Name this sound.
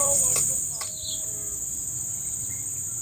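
insect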